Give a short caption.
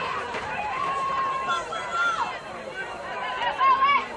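Players and spectators shouting and calling across the soccer field during open play.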